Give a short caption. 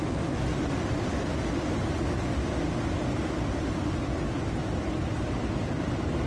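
Steady rush of hurricane wind and rain, an even hiss with no gusts or breaks standing out.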